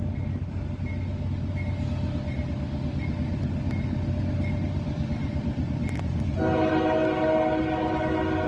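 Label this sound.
freight train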